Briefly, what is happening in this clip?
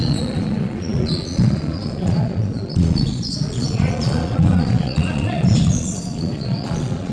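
Indoor basketball game: a ball bouncing on a wooden court, with players' footfalls and indistinct calls in a large gym.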